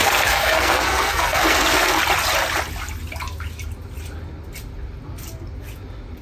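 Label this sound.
water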